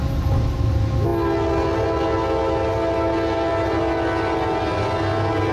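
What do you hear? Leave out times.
Freight diesel locomotive sounding its multi-chime air horn as it approaches.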